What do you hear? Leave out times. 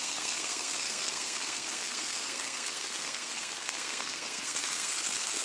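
Steady rain on a tent's flysheet, heard from inside the tent as an even hiss.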